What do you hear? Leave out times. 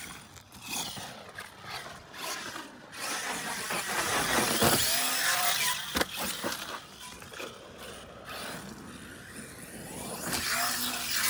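Brushless electric RC off-road cars driving hard on a dirt lot: motor whine rising and falling with the throttle, tyres spraying dirt and gravel, and a few sharp knocks from landings and tumbles.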